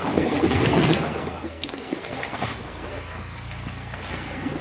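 Water noise from a paddled woven-bamboo coracle on a flowing river: paddle splashing and the river's rush, loudest in the first second or so, then a steadier wash.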